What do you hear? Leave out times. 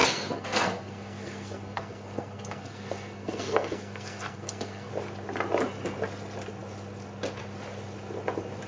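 Kitchen dishes and utensils clattering as they are handled.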